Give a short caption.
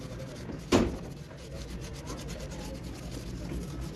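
Scouring pad scrubbing rust-removal paste over a motorcycle's rusty front fork.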